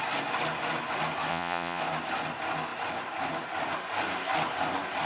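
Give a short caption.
Power drill spinning a hole saw into steel plate, the teeth grinding steadily through the metal.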